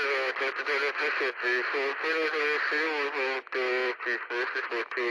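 A high-pitched voice talking quickly, thin and tinny like speech over a radio, with no bass.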